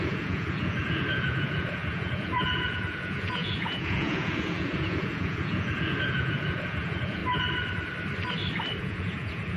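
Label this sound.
bird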